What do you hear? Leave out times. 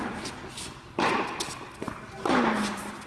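Tennis rally.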